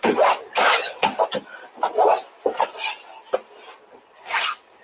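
A run of short, irregular scuffs and rustles, about seven in five seconds, from a judoka hopping on one leg in an uchi-mata entry with a throwing dummy on tatami mats.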